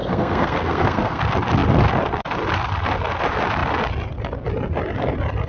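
Wind rushing over the microphone on a moving motorcycle, with the bike's engine and road noise underneath. The rush eases about three and a half seconds in.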